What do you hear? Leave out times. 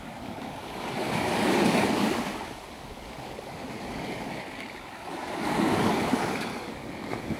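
Small Black Sea waves breaking and washing over a pebble shoreline.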